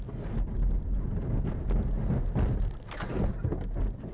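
Loud rumbling of a car running off the road and bouncing over rough roadside ground, with irregular heavy knocks and jolts as the body and suspension hit bumps.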